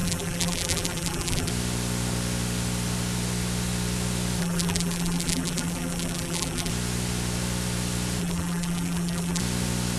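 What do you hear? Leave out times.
Steady loud hiss with a low electrical hum underneath, unchanging throughout, with no other sound: the noise floor of a blank stretch of videotape.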